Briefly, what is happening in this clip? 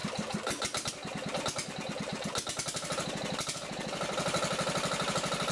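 Niigata NGT5 generator's diesel engine running steadily, its firing pulses even.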